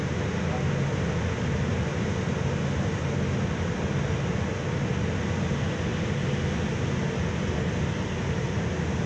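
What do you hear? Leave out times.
Car ferry's diesel engines running steadily under way: a constant low drone with the rush of the churning propeller wake, unchanging throughout.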